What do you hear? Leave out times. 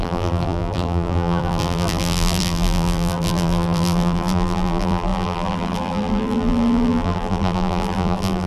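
Citroën AX rally car engine heard from inside the cabin, its pitch climbing steadily as the car accelerates and dropping back several times as it slows for corners or changes gear.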